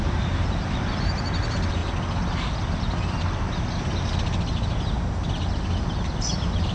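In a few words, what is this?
outdoor ambience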